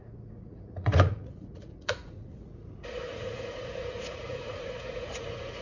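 Electric kettle set down on its base with a knock, a sharp click as it is switched on, then a steady hiss from about two and a half seconds in as it starts heating. A few light metallic clicks come from a stainless-steel hand coffee grinder being handled.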